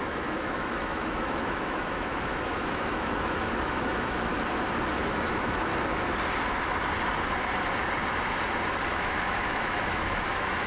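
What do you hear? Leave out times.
Steady road and engine noise of a car driving on a highway, heard from inside the cabin.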